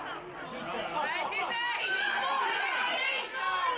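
Many high-pitched girls' voices shouting and calling out over one another, from players and spectators during a girls' football match. No single word stands out.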